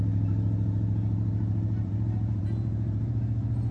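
Vehicle engine running steadily at a constant speed, an even, pulsing hum with no revving.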